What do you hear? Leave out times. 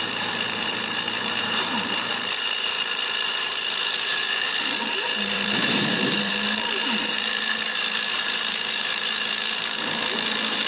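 Small CNC router engraving wood: the spindle motor runs with a steady high whine, which the maker finds too slow for the job.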